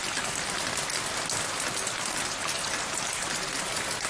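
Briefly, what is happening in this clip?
Steady rain falling into a shallow puddle and onto wet grass, with many separate drop splashes ticking over a continuous hiss.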